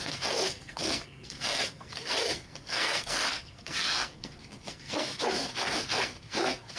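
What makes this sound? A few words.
squeegee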